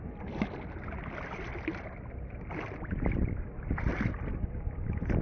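Hooked fish splashing and thrashing at the water's surface beside a wooden boat as it is hauled up on the line, getting louder and choppier about two and a half seconds in.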